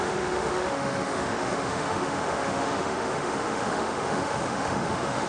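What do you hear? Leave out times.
Engine of a wooden longtail boat running steadily under way: a constant drone with a steady rushing noise over it.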